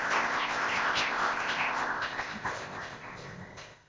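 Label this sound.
applause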